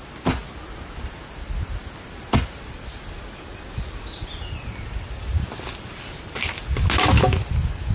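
Two sharp strikes of a tool on wood about two seconds apart, then a longer rustling crackle near the end, over the steady buzz of insects.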